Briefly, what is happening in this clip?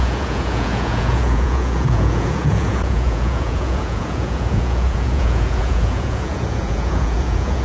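Steady rush of falling and splashing water from water slides and a churning pool, with a low rumble underneath.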